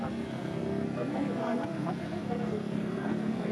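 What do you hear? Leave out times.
Crowd of marchers talking over one another, no single voice standing out, over a steady low hum in the background.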